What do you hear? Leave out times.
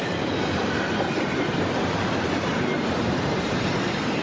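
Double-stack intermodal container train rolling past close by: a loud, steady rumble and clatter of steel wheels on the rails under the loaded well cars.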